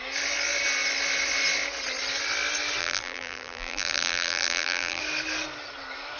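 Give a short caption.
A grinder working the steel of a fishing gig.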